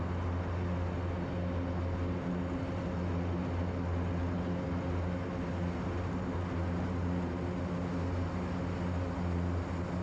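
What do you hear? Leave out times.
The Airbus A400M's four turboprop engines running on the ground. Their propellers make a steady drone with a strong low hum.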